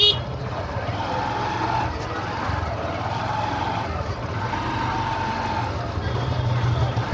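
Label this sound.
vehicle horn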